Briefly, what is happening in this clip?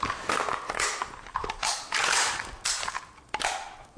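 Kalashnikov rifle handled and swung with no round chambered.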